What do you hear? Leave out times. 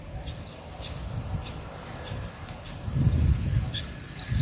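Nestling songbirds begging.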